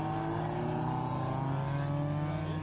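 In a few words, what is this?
car engine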